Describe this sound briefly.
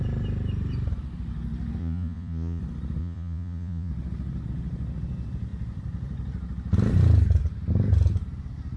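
Motorcycle engine running steadily at idle, with a few short louder bursts.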